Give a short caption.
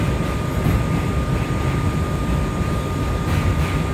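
R179 subway car running, heard from inside: a steady low rumble of wheels on track with a steady high-pitched whine over it and a few light clicks and rattles.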